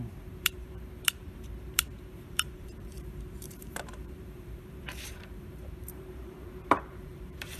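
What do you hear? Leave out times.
Sharp, short clicks and taps from handling a reassembled toggle switch and screwdriver on a tabletop.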